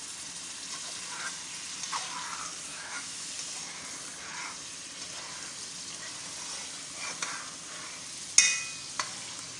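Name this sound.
stirring food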